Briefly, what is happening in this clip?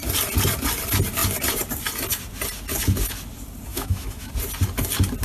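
A spoon stirring flour, sugar and egg in a stainless steel mixing bowl, scraping and knocking against the metal in irregular strokes.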